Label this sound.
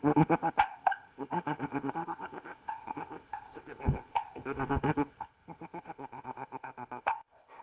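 otter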